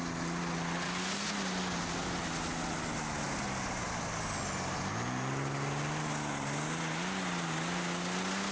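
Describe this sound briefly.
6.7 Cummins inline-six race diesel with compound turbochargers pulling hard uphill, its pitch climbing and dropping back several times with throttle and gear changes, under a heavy rush of wind past the open cockpit. A few short high whistles fall in pitch along the way.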